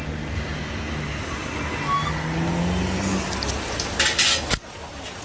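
Wind rumble and road noise on a moving bicycle's microphone, with a motor vehicle's engine rising in pitch for about a second and a half, starting about one and a half seconds in. The sound cuts off abruptly with a click about four and a half seconds in.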